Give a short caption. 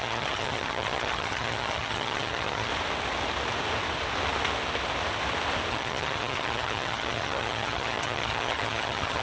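Steady rain hissing on the fabric canopy overhead, with a few single drops ticking now and then.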